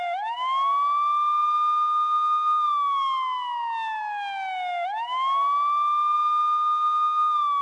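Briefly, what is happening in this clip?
Police siren sounding a continuous wail.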